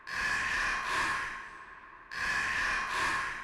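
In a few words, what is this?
sound loop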